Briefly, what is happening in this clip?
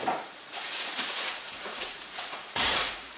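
Groceries and supplies being handled and set down: rustling.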